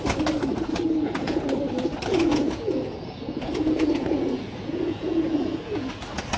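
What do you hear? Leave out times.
Domestic pigeons cooing over and over, one low coo following another.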